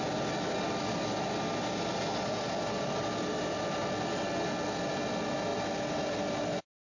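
Blue Elephant 1530 CNC router's machinery running steadily while the gantry stands still, a loud even hum with several steady tones over a whooshing noise. It cuts off suddenly near the end.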